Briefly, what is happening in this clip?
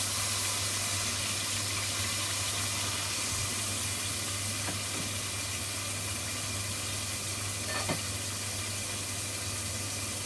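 A beef steak sizzling in olive oil in a nonstick pan.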